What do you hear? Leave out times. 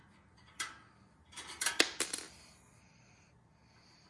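A small metal key dropping onto a hard floor.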